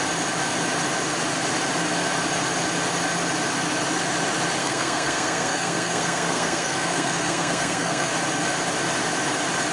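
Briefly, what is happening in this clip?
Steady whir of the laser welding cell's machinery running, with a constant high whine and a low hum.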